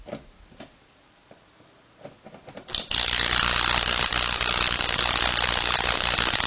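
A 2000-volt microwave oven transformer's secondary lead arcing across an eighth-inch gap to the E-core: a loud, steady electric arc with a mains buzz. It starts suddenly about two and a half seconds in and cuts off suddenly near the end. A sustained discharge like this shows the transformer is working.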